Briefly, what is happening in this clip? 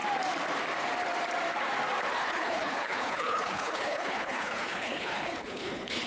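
Audience of schoolchildren applauding, with scattered voices among the clapping.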